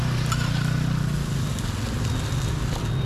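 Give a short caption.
Oil sizzling in a large flat iron frying pan of rice-flour cake, with a metal spatula scraping and clicking against the pan many times, over a steady low hum.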